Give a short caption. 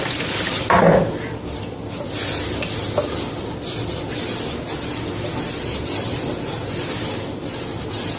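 A stainless steel teapot and a wire metal part clanking and knocking against each other and a plastic bowl of soapy water as they are washed by hand.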